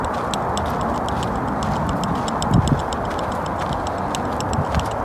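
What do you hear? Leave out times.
Footsteps on a dry dirt trail, with rapid light clicking and crackling over a steady rushing noise.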